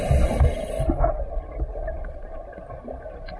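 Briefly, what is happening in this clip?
A scuba diver breathing through a regulator, heard underwater, for about four breath cycles.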